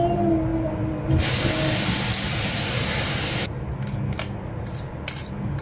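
A steady hiss lasting a couple of seconds that starts and stops abruptly, then a fork clicking against a bowl several times as mashed grilled eggplant is stirred into beaten egg.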